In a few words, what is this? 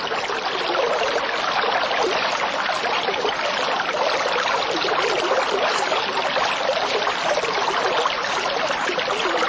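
elephant, water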